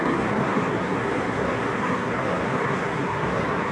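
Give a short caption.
Steady road and tyre noise of a car travelling at speed, heard from inside the cabin.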